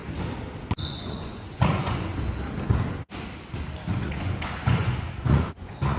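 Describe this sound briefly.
Volleyball being played in a large sports hall: the ball struck and bouncing now and then, short high shoe squeaks on the court, and players' voices, all echoing in the hall.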